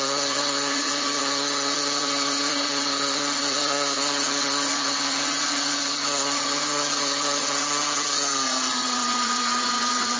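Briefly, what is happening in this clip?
Model airplane engine on a SIG Kadet LT-40 running on the ground during its break-in, steady on its freshly set needle valve.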